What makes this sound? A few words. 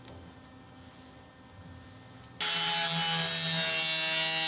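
angle grinder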